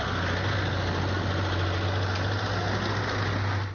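Tractor engine running steadily, a constant low hum under a broad hiss of outdoor noise.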